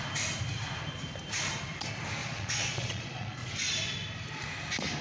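Dry soil being scraped and scooped out of a planting hole with a small metal hand tool and fingers, a short gritty scrape about once a second. There are two sharp knocks, about two seconds in and near the end.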